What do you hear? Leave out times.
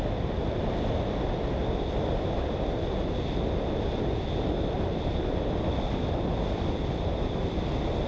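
Steady, loud rush of wind over the microphone of a bicycle speeding downhill.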